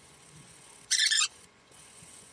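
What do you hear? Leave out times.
Boiled carrot being grated on a metal box grater, a steady high rasping hiss in several stretches.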